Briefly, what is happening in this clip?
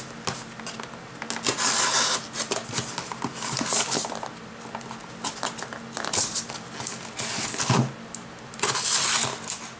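Packing tape being picked at and peeled off a cardboard shipping box in short, scattered rasping pulls, with crinkling and knocks as the box is handled.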